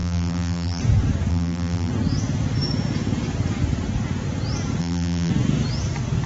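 A bird gives a short, high, rising chirp five times, one to two and a half seconds apart, over a louder low rumbling noise.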